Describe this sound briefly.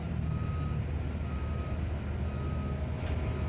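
A construction-site reversing or motion alarm gives steady, evenly spaced beeps at a single pitch. Under it runs the steady low rumble of heavy machinery engines.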